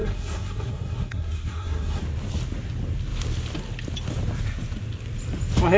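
Low steady rumble with faint scuffs and rustles as riders haul a fallen adventure motorcycle upright on a muddy slope. Voices come in just before the end.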